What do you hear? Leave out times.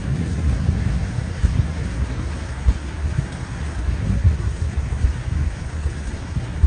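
Steady rain falling.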